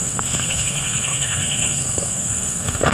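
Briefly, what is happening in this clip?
Steady high-pitched insect drone, with a few sharp clicks.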